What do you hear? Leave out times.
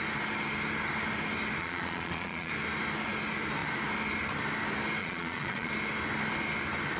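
Electric hand mixer running steadily, its beaters whisking eggs into a froth in a bowl, with a few faint clicks along the way.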